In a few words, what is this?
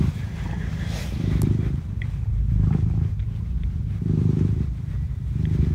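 cat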